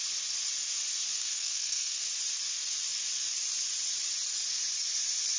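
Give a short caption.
Aluminium Prestige Popular pressure cooker letting off steam from under its weight.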